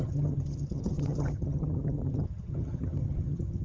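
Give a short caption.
Wind buffeting an action-camera microphone on a small boat on choppy water, a dense low rumble with water sloshing against the hull.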